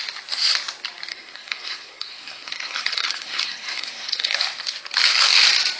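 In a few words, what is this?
plastic bag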